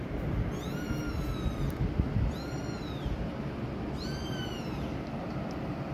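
A kitten mewing three times in quick succession, thin high-pitched calls that rise and fall, as it struggles to nurse from its mother. A steady low rumble runs underneath.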